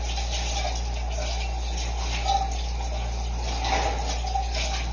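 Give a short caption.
Water running from a kitchen tap while a pot is rinsed under it. A few light knocks of the pot come through.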